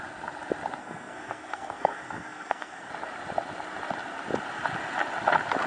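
Dodge Durango SUV creeping over a rough, rocky dirt road: irregular crunches and pops of gravel and stones under the tyres over a low engine hum, growing louder as it comes closer near the end.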